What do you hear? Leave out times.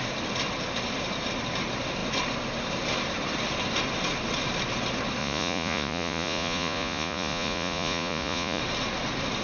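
Canning-line machinery running steadily, with frequent light clicks of empty tin cans moving along the conveyors.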